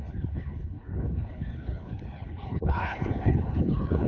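Players' voices calling and shouting across a football pitch, over low thuds of running and play; about three seconds in a cut brings louder, closer shouts.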